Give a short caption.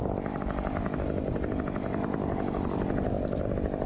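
Chainsaw engine idling steadily, not cutting, with an even low running note throughout.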